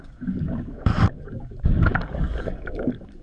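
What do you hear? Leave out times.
Underwater, a scuba diver's breathing regulator and exhaled bubbles.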